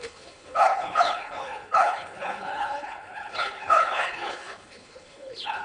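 Young terrier-mix dogs giving a few short barks and yips.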